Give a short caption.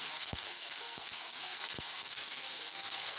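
Spices frying in hot mustard oil in a metal wok, sizzling steadily as fresh coriander leaves are stirred in. The spatula knocks and scrapes against the pan several times.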